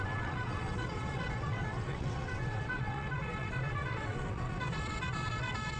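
A vehicle engine running with a horn tooting over it in short tones that step from note to note, coming faster and more densely from about five seconds in.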